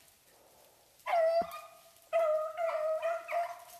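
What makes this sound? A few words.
beagle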